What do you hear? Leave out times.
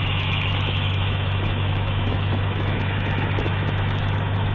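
Light aircraft's engine and propeller running steadily, heard from inside the cabin with the door open, a constant low hum under a noisy rush.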